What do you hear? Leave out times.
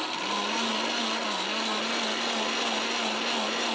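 ORPAT mixer grinder running with its steel jar loaded.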